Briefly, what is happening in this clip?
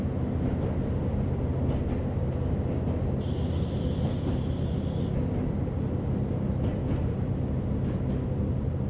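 Diesel railcar heard from inside the passenger car while running, with a steady low engine drone and wheel-on-rail noise.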